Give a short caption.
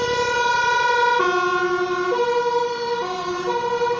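Dutch fire engine running its two-tone siren.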